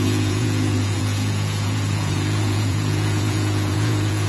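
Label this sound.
cable tie machine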